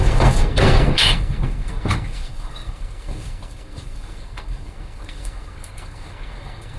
elevator Reina Victoria, Valparaíso, Chile - elevator ride, station ambience
Reina Victoria, one of the many elevator in Valparaiso, elevator ride downwards, station ambience
(Sony PCM D50, OKM2)
24 November 2015, 18:45